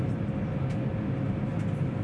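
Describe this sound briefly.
Airbus A350 cabin noise in flight on approach: the steady hum and rush of its Rolls-Royce Trent XWB engines and the airflow, heard through the cabin.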